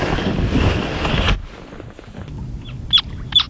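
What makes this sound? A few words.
plover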